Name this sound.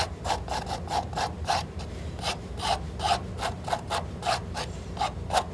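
palette knife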